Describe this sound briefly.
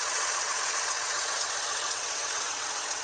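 2002 Chevrolet Trailblazer's 4.2-litre inline-six (Vortec 4200) idling steadily.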